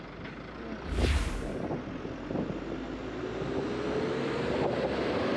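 Vehicle travelling along a highway, heard from aboard: steady road and engine noise with wind on the microphone. A brief loud whoosh comes about a second in, and an engine note climbs slowly through the second half.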